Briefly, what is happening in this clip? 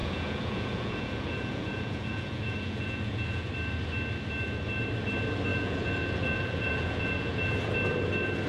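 Diesel locomotives hauling a heavy iron-ore train go past under power.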